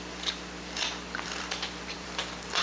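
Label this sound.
knife carving wood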